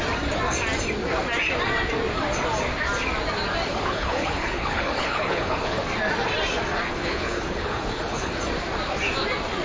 From the station platform began to move toward the station exit, Binaural recording, Zoom H6+ Soundman OKM II
Huangpu, Shanghai, China, November 2013